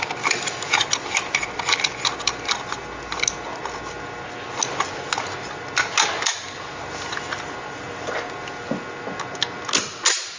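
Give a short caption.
Light metallic clicks and taps of a Lynx 100C spray gun and its air fittings being handled while the rebuilt gun's fluid section is hooked up for an air pressure test.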